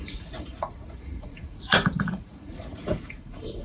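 A small steel screwdriver clicking and scraping against a chainsaw's clutch and sprocket as it is levered at, with one sharp metallic click and a short ring about two seconds in, followed by a few lighter ticks.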